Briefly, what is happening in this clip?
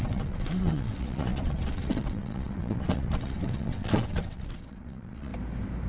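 Car driving, heard from inside the cabin.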